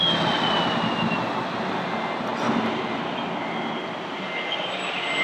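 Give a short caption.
Electric drive motor and gearbox of a radio-controlled scale MAN tipper truck whining over a steady hiss, the pitch falling and rising as the truck slows and speeds up.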